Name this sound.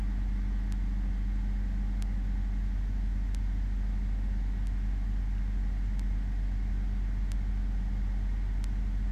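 hum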